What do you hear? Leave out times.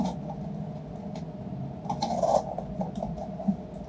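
Foil-faced foam soundproofing insulation being handled and pressed down on an aircraft cabin floor: scattered rustling, crinkling and scraping.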